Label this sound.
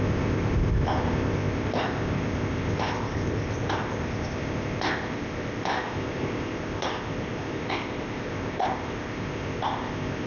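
ticking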